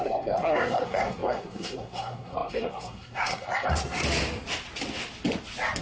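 Dogs barking and yelping in short wavering calls, with indistinct voices mixed in. A loud sharp knock comes about three and a half seconds in.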